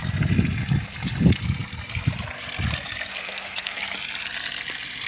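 A thin stream of water pouring from a small pipe spout into a stone-and-tile basin, a steady trickling splash. Some low rumbling bumps come through in the first three seconds.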